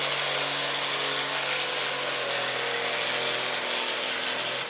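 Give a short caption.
Diesel farm tractor engine running hard under load as it pulls a weight sled, its pitch slowly sinking as it lugs down.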